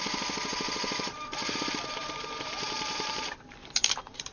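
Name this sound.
sewing machine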